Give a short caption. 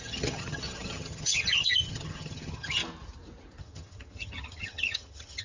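Budgerigars chirping in short, scattered calls.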